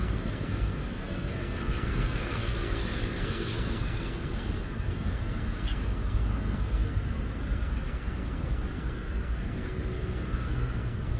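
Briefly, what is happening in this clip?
Road traffic: a steady low rumble of vehicles.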